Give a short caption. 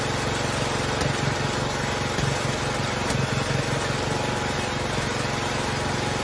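Wheel Horse B-120 garden tractor's single-cylinder Kohler engine idling steadily with its hood open.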